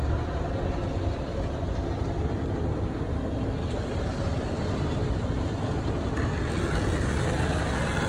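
Automatic tunnel car wash heard from inside the car: a steady rushing of water spray and spinning cloth wash brushes against the car body. The hiss grows brighter about halfway through and again near the end as the brushes reach the car.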